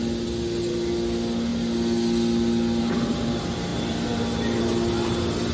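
Hydraulic power unit of a heavy-duty scrap metal baler running: a steady machine hum with a two-note whine, and a single knock about two and a half seconds in.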